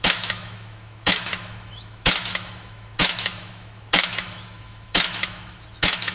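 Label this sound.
air rifle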